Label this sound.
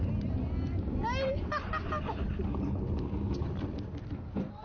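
wheelie bin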